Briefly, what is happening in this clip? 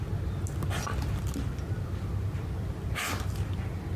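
A border collie puppy making a few short, sharp puffs of noise while going at a bug on the carpet.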